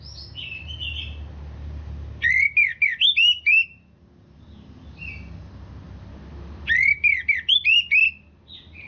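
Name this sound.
thrush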